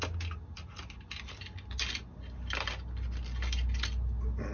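Scattered light clicks and short scrapes of a small screwdriver and plastic and metal parts as a G-scale model locomotive's chassis is unscrewed and taken apart. A steady low hum runs underneath.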